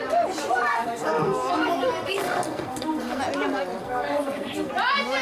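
Several people's voices talking and calling out over one another, with one voice louder and higher near the end.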